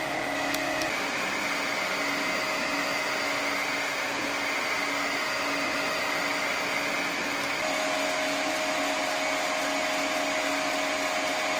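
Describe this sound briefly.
3D printer running a print: a steady whir of cooling fans with the stepper motors whining as the print head moves. The motor tones shift in pitch a few times.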